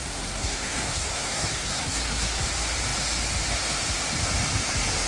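Waterfall rushing: a steady, dense roar of falling water with an uneven low rumble underneath.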